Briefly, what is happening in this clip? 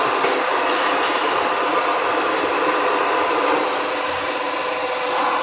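Electric motors of a mobile concrete block-making machine running with a steady hum.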